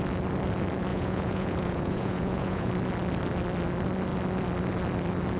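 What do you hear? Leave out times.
Quadcopter drone's motors and propellers humming steadily at one pitch in flight, with wind rushing over the microphone.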